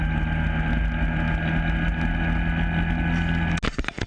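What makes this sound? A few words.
motorcycle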